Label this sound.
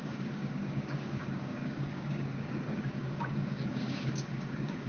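underwater treadmill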